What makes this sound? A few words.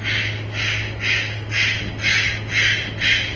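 model locomotive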